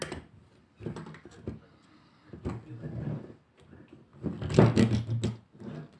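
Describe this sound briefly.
Hard plastic clicking, knocking and scraping as 3D-printed frame pieces are pushed onto a 12 V 7 Ah battery and the battery is shifted on a wooden tabletop. The knocks come irregularly.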